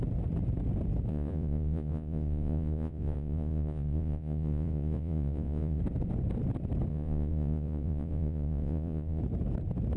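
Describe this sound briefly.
Indian motorcycle's V-twin engine running at a steady cruising speed, mixed with a loud rush of wind over the microphone; no shifts or revs, just an even drone.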